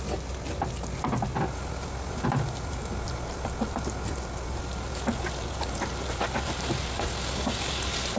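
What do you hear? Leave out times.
Wooden spatula stirring thick chickpea ragda in a black pan, with scattered knocks and taps against the pan.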